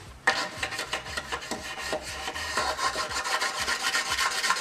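Rapid, repeated scraping strokes of a hand tool along the gasket flange of a Jaguar E-Type's removed oil pan, taking off stuck-on old gasket material; it starts about half a second in, with a faint squeal in the strokes.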